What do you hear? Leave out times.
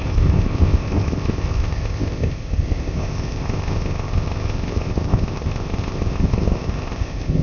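Bajaj Pulsar 150 single-cylinder motorcycle running as it rides along, mixed with wind rushing over the microphone.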